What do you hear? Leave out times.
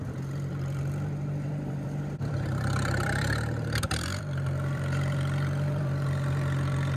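Oliver tractor engine running through a straight exhaust pipe as the tractor is driven, its engine speed stepping up and down a few times with the throttle.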